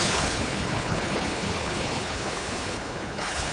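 Steady rushing hiss of wind and sea that slowly fades, with a brighter shift in the noise just before the end.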